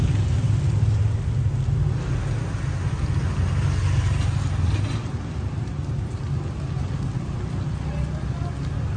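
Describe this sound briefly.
Bánh xèo batter sizzling and crackling in a row of small pans over fires, a steady hiss over a constant low rumble.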